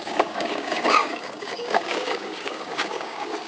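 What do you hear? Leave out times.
Plastic toy dump truck pushed over gravelly dirt: its hard wheels crunch and rattle over the grit, with many small irregular clicks and knocks from stones and the plastic body.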